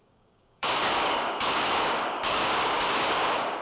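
Five revolver shots, roughly three-quarters of a second apart, each followed by long echo that carries into the next in the indoor range.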